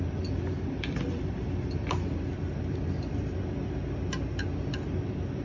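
Portable gas burner running steadily under a hot sandwich maker, with several sharp clicks of chopsticks tapping the metal pan as enoki strands are laid in.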